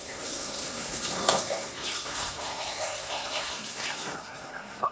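Water pouring from a small shower head and splashing onto a plastic toy elephant, the flow tapering off as the shower runs dry. A single drip sounds near the end.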